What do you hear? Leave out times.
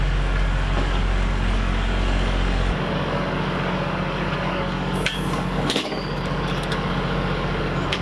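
Compact tractor engine running steadily as it drags a rear box blade through dirt along a drainage ditch.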